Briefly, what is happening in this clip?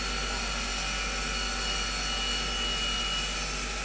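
Circular saw blade on a CNC router spinning and cutting through a wooden sheet.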